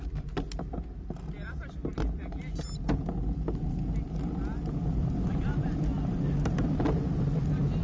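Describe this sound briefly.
Wind buffeting the microphone of a camera mounted on a road bike's handlebar, building quickly as the bike pulls away and picks up speed.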